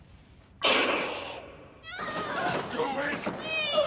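A sudden loud crash about a second in, then a girl's high-pitched screams and cries, wavering up and down in pitch, from about two seconds on.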